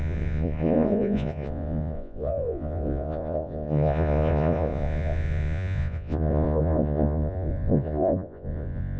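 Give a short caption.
Underwater recording of a diver's muffled, garbled voice through a regulator mouthpiece, gliding up and down in pitch, over regulator breathing and exhaust bubbling and a steady low hum.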